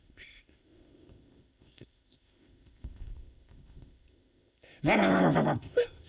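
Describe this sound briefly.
A man's voice imitating an animal's cry.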